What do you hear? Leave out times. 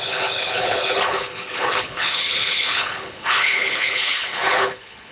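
Hand-held electric dryer blowing air into the rear hub housing of a motorcycle's single-sided swingarm to dry it after a wash-down.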